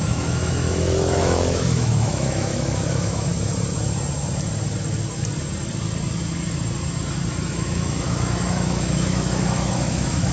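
Steady low hum of a running motor engine, with a higher sound swelling and fading about a second in. A thin, steady high whine runs underneath.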